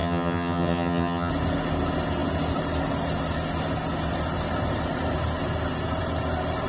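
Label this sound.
combine harvester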